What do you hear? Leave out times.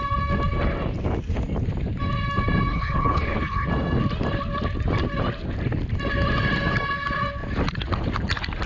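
Wind buffeting the microphone over the knocks and rattles of a mountain bike rolling down a rocky trail.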